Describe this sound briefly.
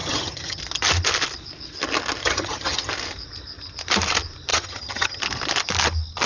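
Plastic food packets and a bag rustling and crinkling as they are handled, in bursts.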